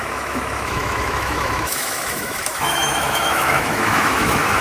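Ashok Leyland dumper truck's diesel engine running as the truck is eased along, the sound changing character about one and a half seconds in, with a short high beep about two and a half seconds in.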